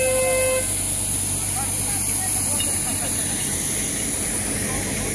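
A horn sounding one long steady note that cuts off about half a second in, over the steady low hum of a street sweeper's engine running.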